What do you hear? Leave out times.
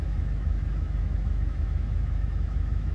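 Steady low rumble of highway traffic and idling vehicles.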